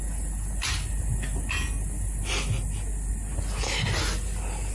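A kitten hissing and spitting in a few short bursts, the sharpest about a second in and near the end.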